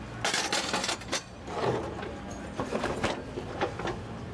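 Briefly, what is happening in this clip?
Irregular clattering and knocking of kitchen work, with utensils and dishes handled over a steady low hum.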